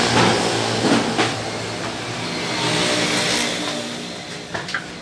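Motor vehicle engine running steadily, with a few short knocks mixed in.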